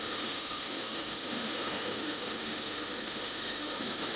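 Floating fish feed extruder machine running steadily, a continuous mechanical noise with a steady high whine over it.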